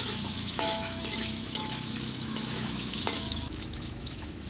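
Sliced onions sizzling in hot oil in a metal wok while a metal ladle stirs them. The ladle knocks against the wok twice, about a second in and again after about three seconds, each time with a short metallic ring.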